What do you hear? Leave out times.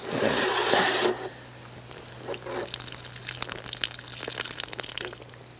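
Water poured from one plastic gallon jug into another.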